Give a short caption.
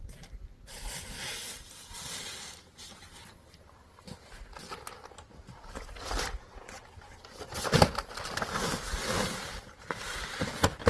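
Clear plastic sheeting crinkling and rustling as it is unrolled and smoothed out on the ground, with many small crackles and clicks.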